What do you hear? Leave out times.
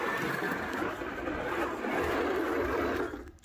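A 1/24-scale slot car running along its track, the small electric motor whirring steadily.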